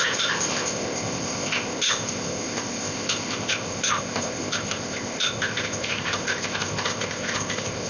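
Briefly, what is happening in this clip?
A spoon repeatedly clinking and scraping against a ceramic bowl as yogurt is stirred together with ground spices.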